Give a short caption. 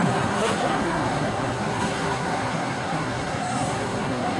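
Fire pumper's diesel engine idling amid city traffic noise, with a few sharp thumps.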